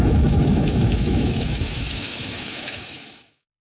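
Steady hiss of falling rain with faint drop ticks, fading out about three and a half seconds in, followed by a moment of silence and then faint room tone.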